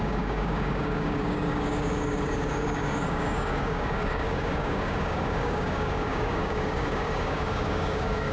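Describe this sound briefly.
A Romanian Class 40 electric locomotive built by Electroputere Craiova stands with its equipment running: a loud, steady hum with several held tones.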